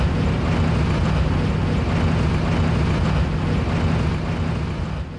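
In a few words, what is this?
vehicle engine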